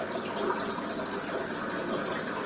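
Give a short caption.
Aquarium water running steadily, a faint even rush of moving water from the tank's filtration, with a few small ticks.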